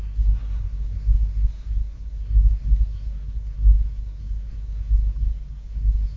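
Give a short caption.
Loud steady electrical mains hum: a low buzz with its overtones that does not change, with a few faint ticks now and then.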